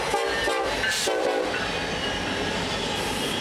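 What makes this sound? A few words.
freight train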